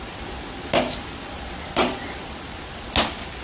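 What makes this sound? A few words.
metronome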